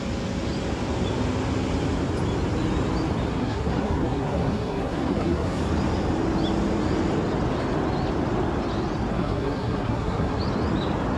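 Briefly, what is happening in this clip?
Open-air background: a steady low rush with small birds chirping over it.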